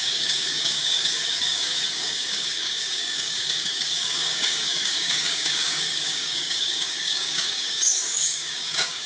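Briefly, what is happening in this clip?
Steady high-pitched drone of insects.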